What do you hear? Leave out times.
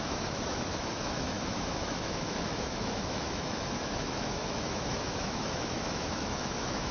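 Water pouring over a low river dam in a wide curtain, a steady, unbroken rushing.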